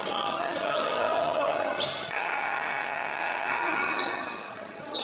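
Gym scoreboard buzzer sounding once, a steady horn that starts suddenly a little over one and a half seconds in, holds for about a second and a half, then fades as it rings on in the hall. Before it, a few ball bounces and crowd chatter.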